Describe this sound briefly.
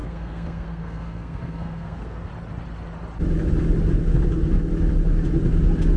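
An engine running steadily with a low hum.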